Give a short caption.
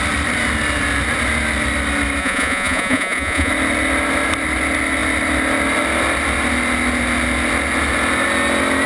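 In-car sound of an LMPC prototype's Chevrolet V8 at racing speed.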